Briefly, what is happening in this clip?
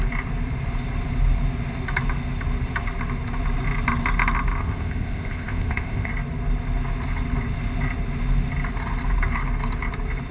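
Wind rushing over a hang glider's wing-mounted camera in flight, a steady low rumbling buffet on the microphone with occasional gusty flutters.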